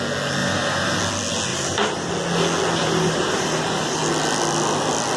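Electric dog clipper with a number 7 blade running steadily as it shaves a cocker spaniel's muzzle, with one sharp click about two seconds in.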